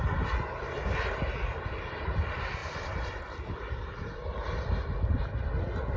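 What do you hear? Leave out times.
Kingtech K100 micro jet turbine of a model Scorpion sports jet flying overhead: a steady whine-and-rush whose tone slowly sweeps and phases as the jet crosses the sky, fading gradually.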